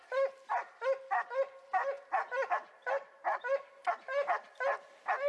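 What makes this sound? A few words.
dog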